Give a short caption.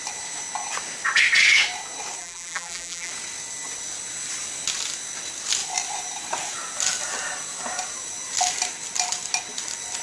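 Bull eating green fodder from a trough.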